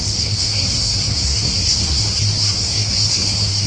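Chorus of cicadas in pine trees, a steady high-pitched buzz that does not let up, over a low steady hum.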